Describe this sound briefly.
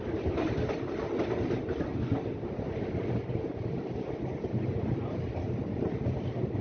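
Passenger train coach running along the rails, heard from inside the coach through an open door or window: a steady rumble of wheels on track.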